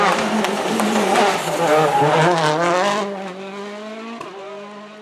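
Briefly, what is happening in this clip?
Rally car engine at high revs, its pitch rising and falling through the gears as the car slides through a loose, dusty corner with some tyre noise.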